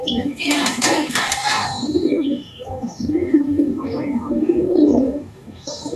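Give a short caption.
Domestic pigeons cooing over and over in low, rolling calls.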